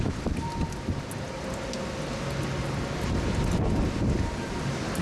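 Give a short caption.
Steady rain and wind outdoors, with several heavy gusts buffeting the microphone.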